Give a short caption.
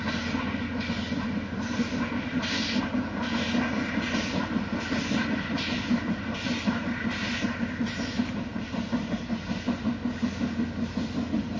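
Steam locomotive working hard at the head of a heavy freight train.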